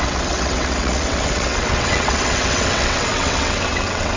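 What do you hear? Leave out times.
Four-wheel-drive SUV's engine running at low revs as it crawls down a steep dirt trail.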